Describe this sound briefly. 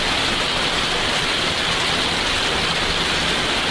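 Steady rain falling, an even hiss that does not let up, with a faint low rumble at times.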